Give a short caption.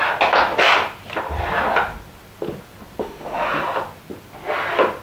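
Wooden Dog Twister treat puzzle being worked by a dog: several short runs of wood scraping and sliding on wood, with a few sharp clicks between them.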